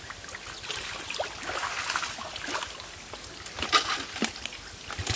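Muddy pond water splashing and dripping as a plastic basin is scooped through the shallows and lifted to drain, with scattered small splashes. Near the end a brief loud low rumble with a rapid throb stands out.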